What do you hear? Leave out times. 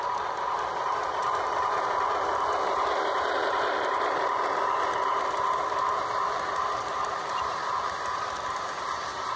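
HO scale model of a PRR E6 4-4-2 steam locomotive and its passenger cars running on the track.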